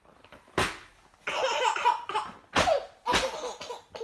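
Baby laughing in bursts, each burst set off by a sharp smack of a hand on the pages of a paper booklet. There are three smacks, and the first, about a second in, is the loudest.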